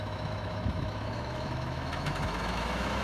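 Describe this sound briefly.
Diesel dump truck engine idling.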